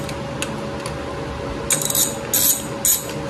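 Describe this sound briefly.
Hand ratchet and socket backing off the clutch spring nuts on a Harley-Davidson Shovelhead clutch hub.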